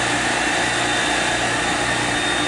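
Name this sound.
carpet extractor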